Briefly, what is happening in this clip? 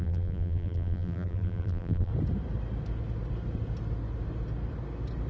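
Car engine and road noise heard from inside a moving car: a steady low drone that rises and falls slightly with the drive.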